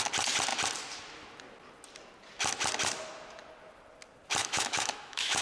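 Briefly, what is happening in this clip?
Airsoft M4-style rifle firing in short bursts of two to five sharp shots, five bursts in all, each crack echoing briefly off a large hall.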